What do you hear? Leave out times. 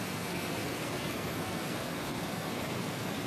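Flowing river water rushing in a steady, loud wash of noise.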